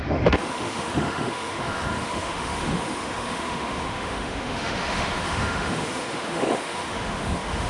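Jet engines at takeoff power: first an airliner climbing out, then, from about half a second in, a twin-engine jet freighter on its takeoff roll, a steady roar with a high whine running through it.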